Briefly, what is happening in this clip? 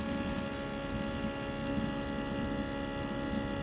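Electric artificial blower on a miniature steam locomotive's chimney, running with a steady multi-tone whine to draw the fire while steam is raised.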